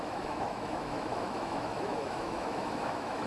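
Waterfall pouring into a rock-walled plunge pool: a steady, even rush of falling water.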